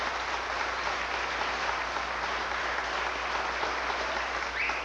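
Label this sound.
audience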